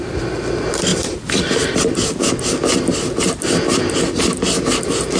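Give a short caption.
Transfer tape rubbed and pressed onto a plastic cup by hand to set a vinyl decal: faint crackling and rustling with many small irregular clicks.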